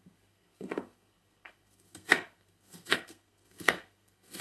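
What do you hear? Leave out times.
Kitchen knife chopping a carrot on a wooden cutting board.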